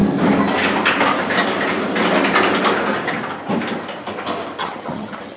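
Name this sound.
elevator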